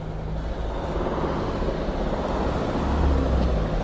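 Street traffic noise: a motor vehicle passing, its low rumble building to a peak about three seconds in.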